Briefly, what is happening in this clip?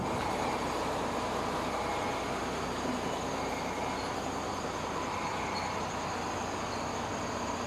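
Diesel railcar of the JR Shikoku Kiha 32 type standing with its engine idling: a steady rumble and hum.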